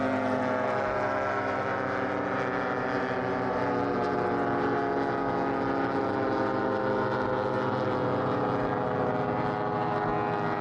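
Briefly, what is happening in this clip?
Engines of several radio-controlled model warbird airplanes running in flight at once, each pitch rising and falling as the planes fly past.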